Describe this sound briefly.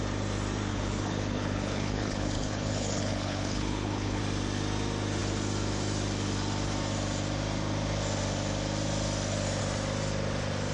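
Tractor engine running steadily at a constant speed.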